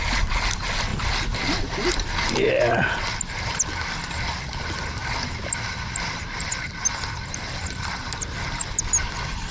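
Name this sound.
fishing reel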